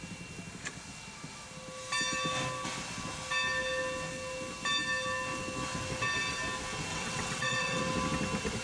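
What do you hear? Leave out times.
2-8-2 Mikado steam locomotive No. 45 moving slowly.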